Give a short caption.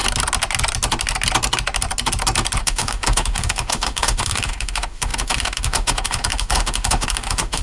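Fast typing on a Chicony KB-5161C keyboard with amber Omron B3G-S clicky switches, an Alps-inspired design: a dense stream of sharp, very loud clicks, like frenzied staplers.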